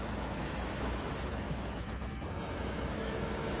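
Vehicle engine running steadily: an even low rumble with no distinct events.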